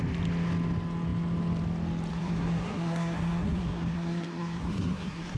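Boom boat's engine running steadily as the little log-handling boat manoeuvres among floating logs, with the wash of its churned water and some wind on the microphone.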